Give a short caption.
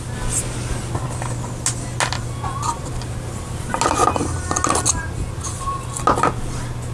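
Scattered small clicks and taps of fuel-injector parts being handled: plastic caps, spacers and O-rings pressed onto a Bosch EV1 injector and picked up from and set down on a cutting mat.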